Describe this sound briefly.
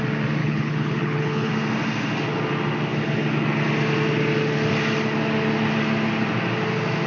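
A fire truck's diesel engine runs steadily close by, on the truck that carries a Bronto Skylift aerial platform.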